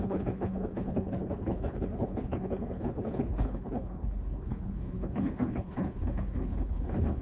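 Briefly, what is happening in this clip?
Log flume boat riding up its lift ramp, the lift mechanism rattling and clattering steadily under the hull.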